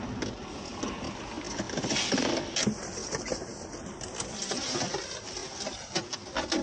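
Steady hum of a stopped car heard through a dashcam, with several sharp knocks and clicks; the loudest come about two seconds in and near the end.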